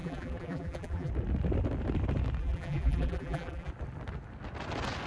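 Strong wind buffeting the microphone in gusts, a loud low rumble that swells in the middle and then eases.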